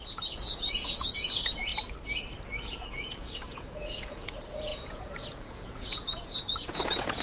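Small birds chirping, many short high calls overlapping, busiest at the start and again near the end, over a faint steady hiss.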